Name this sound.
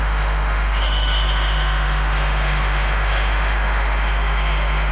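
hum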